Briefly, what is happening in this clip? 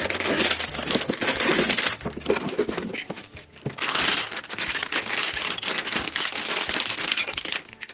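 Cardboard toy box being opened and clear plastic bags of marble-run parts crinkling as they are handled, with small clicks of plastic pieces.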